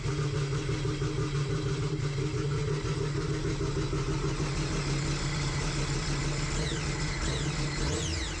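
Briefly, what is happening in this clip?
Freshly built Sea-Doo RXP-X race jet ski engine firing up right away and running steadily and loud.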